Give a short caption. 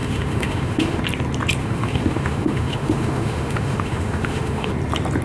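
A cat chewing and licking raw salmon off a plate.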